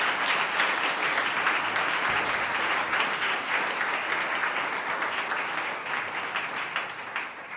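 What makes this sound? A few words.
applause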